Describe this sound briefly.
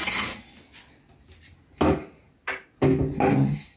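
Dishes and a wooden cutting board knocking and clattering as a dishwasher is unloaded and the board is put into a cabinet.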